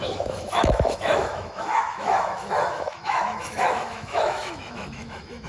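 A Rottweiler panting close by, short breathy pants about twice a second, with one sudden loud sound about half a second in.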